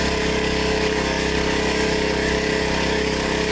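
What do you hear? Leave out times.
Small gasoline-powered portable generator engine running steadily at a constant speed, a loud, even mechanical drone with no change in pitch.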